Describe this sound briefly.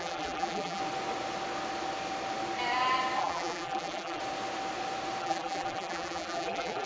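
A steady high-pitched hum runs throughout, with about four short vocal calls scattered among it.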